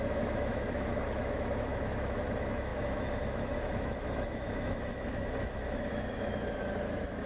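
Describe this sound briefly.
BMW R 1250 GS Adventure's boxer-twin engine running steadily as the motorcycle is ridden along, with wind noise over it.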